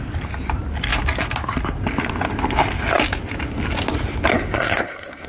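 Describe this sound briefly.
A hand-stitched leather belt pouch and a metal Altoids tin being handled, the tin slid in and out of the pouch: leather rubbing and scuffing, with several sharp clicks and taps.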